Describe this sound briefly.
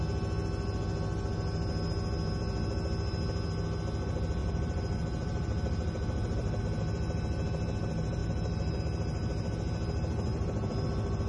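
Robinson R66 helicopter in cruise flight, heard from inside the cabin: the Rolls-Royce RR300 turbine and rotor make a loud, steady drone with a constant high whine over it.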